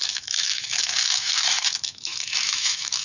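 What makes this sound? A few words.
packaging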